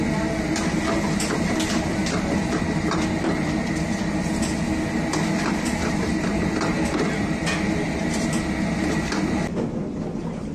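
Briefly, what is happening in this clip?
A metal ladle clinking and scraping against an iron kadhai as chicken curry is stirred, in irregular sharp clinks over a steady kitchen roar with a thin high whine.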